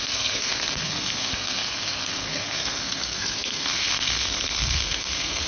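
Sliced onions sizzling and crackling in hot oil as they are dropped by hand into a steel kadai, with a sharp tap about half a second in.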